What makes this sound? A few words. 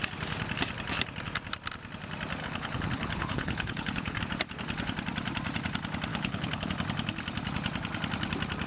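engine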